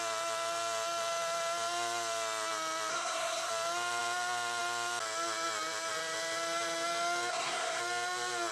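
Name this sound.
chainsaw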